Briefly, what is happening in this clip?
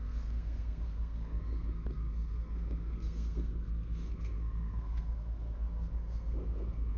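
Steady low wind rumble buffeting the microphone, with a few faint light clicks.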